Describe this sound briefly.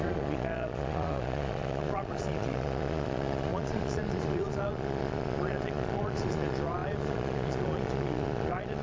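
Munitions lift truck ('jammer') engine running loudly and steadily, a constant low hum.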